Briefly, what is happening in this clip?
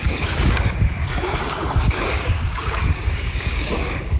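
Small waves lapping at a sandy shore, with wind buffeting the microphone in an uneven low rumble.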